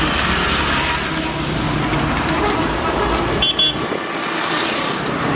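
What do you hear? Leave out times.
Road traffic: vehicle engines rumbling past.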